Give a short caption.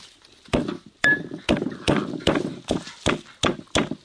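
Stone pestle pounding garlic, dill and parsley with salt in a stone mortar.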